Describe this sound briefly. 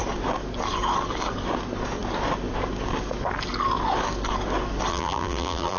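Freezer frost ice bitten and chewed close to a clip-on microphone.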